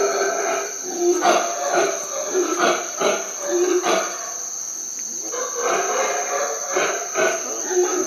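Black howler monkeys roaring in a run of short, deep pulses about two a second, pausing briefly around the middle and then starting again. A steady high insect drone runs underneath.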